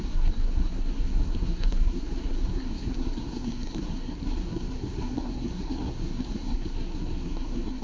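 Small Honda four-stroke outboard running steadily at low trolling speed, with water splashing around the stern.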